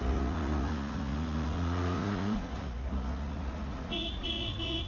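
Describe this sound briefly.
Benelli TRK 502X's parallel-twin engine heard from the saddle, rising in pitch again and again as it pulls up through the gears and dropping at each shift, over wind rush.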